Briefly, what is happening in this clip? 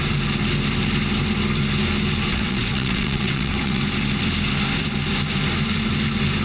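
Motorcycle engine running steadily at highway cruising speed, heard from a camera mounted on the bike, with wind and road noise over it.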